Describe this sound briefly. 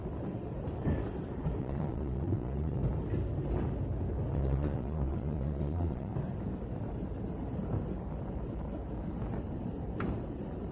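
Steady low rumble of an airliner's engines and rushing air, heard from inside the passenger cabin during the descent, with a few faint clicks.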